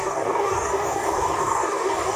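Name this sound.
reversing beeper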